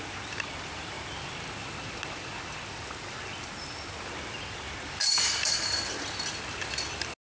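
A putted disc strikes a disc golf basket about four and a half seconds in, setting its hanging steel chains jangling for about two seconds before the sound cuts off suddenly.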